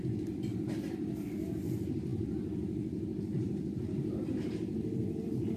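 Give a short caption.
A steady low rumble throughout.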